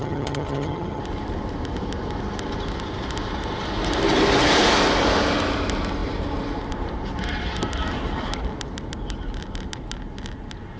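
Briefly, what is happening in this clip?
Car interior road and engine noise at highway speed, a steady rumble with scattered small ticks.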